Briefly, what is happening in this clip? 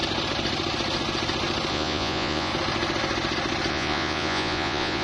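Homemade bench circular saw driven by a stationary engine, running steadily.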